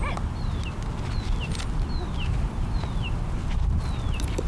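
A bird repeats a short, high call that slides downward, about once every 0.7 s, over wind noise on the microphone.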